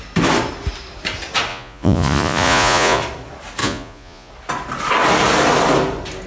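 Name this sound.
trowel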